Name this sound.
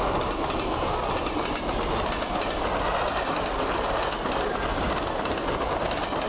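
steam locomotive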